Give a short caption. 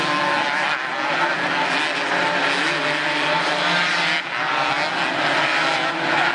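A pack of 250 cc crosskarts racing, several small engines revving high at once, their pitch rising and falling as the karts accelerate, shift and brake around the track.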